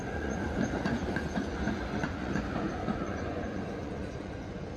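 PCC streetcar rolling past, its steel wheels clicking and knocking over the rail joints above a low rumble and a faint steady whine. The clicks stop after about three seconds and the rumble fades as the car moves away.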